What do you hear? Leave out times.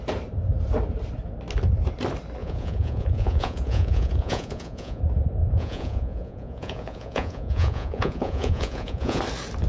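Action-figure packaging being opened by hand.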